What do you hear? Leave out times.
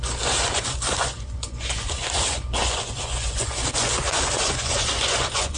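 Thin plastic tablecloth sheeting rustling and crinkling faintly, with small crackles, as the folded layers are pulled apart into petals.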